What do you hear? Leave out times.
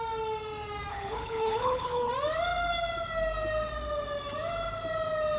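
Fire engine siren wailing, slowly falling in pitch and brought back up several times, heard from inside the truck's cab. Air horn blasts cut in over it.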